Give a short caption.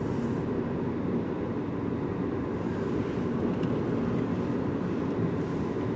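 Steady road noise heard inside a moving car's cabin: tyres on wet pavement and the engine running at cruising speed.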